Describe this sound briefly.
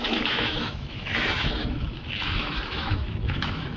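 Mountain bike running down a rough dirt trail.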